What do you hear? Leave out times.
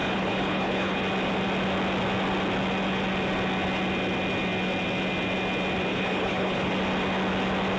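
RC model aircraft's motor and propeller heard from a camera mounted on the wing.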